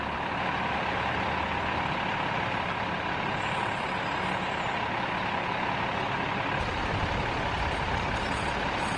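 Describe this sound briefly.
Heavy diesel truck engine running steadily, a constant low rumble with a steady hum.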